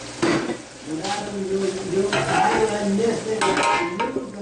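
Food deep-frying in a pot of hot oil, sizzling. There is a sharp metal clank about half a second in, and a couple of metal clinks near the end as a metal lid is set onto the pot.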